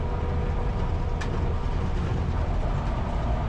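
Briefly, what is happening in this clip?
Scania Omnicity (CN230UB) bus at road speed, heard from the saloon.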